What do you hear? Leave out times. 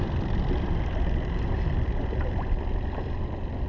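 Wind buffeting the camera microphone as a steady low rumble over the open water, with a few faint clicks.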